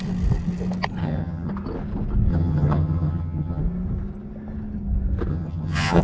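A motor's steady low hum that dips and rises slightly in pitch, under wind on the microphone, with a few short knocks from a large conventional fishing reel being cranked.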